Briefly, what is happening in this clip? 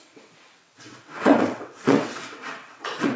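A wooden sheet tabletop being pushed and slid into place on a wooden bench frame. There are several short rubbing scrapes and knocks of wood on wood.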